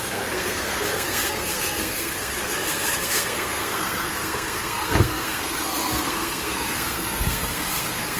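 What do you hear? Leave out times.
Steady rushing hiss of a carpet-cleaning hot water extraction unit's vacuum drawing through its hose.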